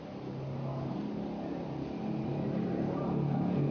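A man's voice chanting in long held notes that step in pitch and grow louder, carried through a mosque hall.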